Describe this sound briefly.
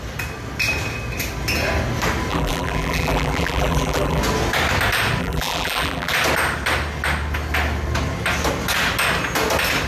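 Air hockey puck clacking sharply against the plastic mallets and the table's rails in quick runs of hits, over a steady low hum.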